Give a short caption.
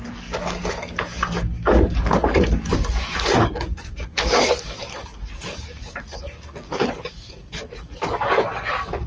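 Paper goods and other collectibles being handled and shuffled.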